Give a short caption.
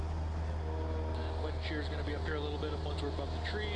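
Cessna 172's piston engine and propeller droning steadily at climb power, heard inside the cockpit just after takeoff.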